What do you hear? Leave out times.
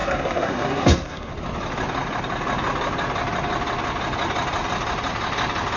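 A 1996 Freightliner FLD112 heavy truck's diesel engine idling steadily, heard close to the open engine bay.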